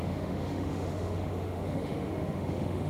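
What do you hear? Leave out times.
Steady low drone of a diesel locomotive engine running, an even hum that holds level throughout.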